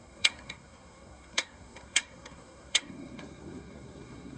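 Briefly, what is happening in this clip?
Coleman two-burner butane camp stove being lit: five sharp igniter clicks, and on the fifth the burner catches and a steady rushing flame carries on.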